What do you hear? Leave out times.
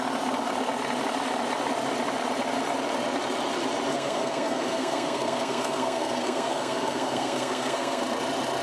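Vintage Hopkins bench grinder with a 240-volt single-phase motor running steadily, its grinding wheel spinning free.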